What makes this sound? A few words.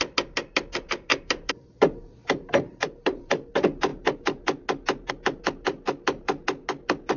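hammer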